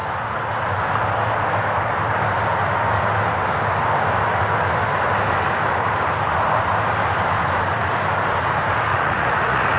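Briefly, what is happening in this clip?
Jet engines of an Air Canada Airbus A330-300 on final approach, passing low overhead.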